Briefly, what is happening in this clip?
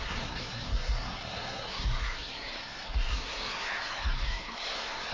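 A loud, continuous engine-like drone that rises and falls in pitch.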